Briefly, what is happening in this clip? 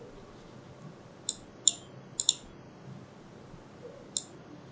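Computer mouse button clicking about a dozen times, sharp and light, some clicks in quick pairs.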